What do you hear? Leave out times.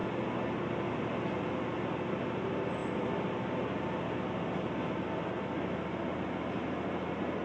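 Running sound inside a Kanto Railway KiHa 2200 series diesel railcar.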